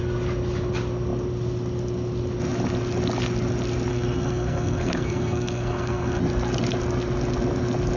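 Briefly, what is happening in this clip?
A pot of chicken tinola broth simmering, with small drips and splashes of liquid over a steady low hum. A few sharp clicks are scattered through it.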